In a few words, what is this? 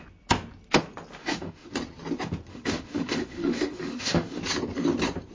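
hand saw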